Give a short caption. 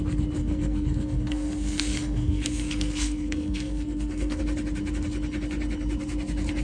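Wax crayon rubbed across a paper colouring page in continuous quick strokes, a scratchy rasping that never lets up, with a few light taps and a steady low hum underneath.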